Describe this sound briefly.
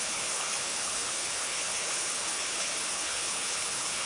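Oxy-acetylene powder spray-welding torch hissing steadily as it sprays a build-up coat of metal powder onto a turning motor shaft journal.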